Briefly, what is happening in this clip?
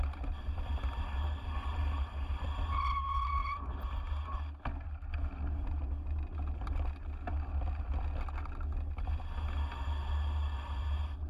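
Mountain bike riding fast down a dirt trail, heard through a GoPro: steady wind rumble on the microphone with the rattle and knocks of the bike over rough ground.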